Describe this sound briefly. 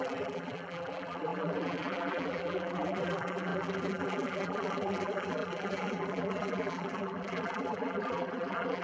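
Twin General Electric F404 turbofans of a Blue Angels F/A-18 Hornet making loud, continuous jet noise as it flies a solo manoeuvre.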